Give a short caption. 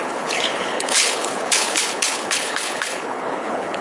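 Bamboo strips being worked by hand in basket weaving.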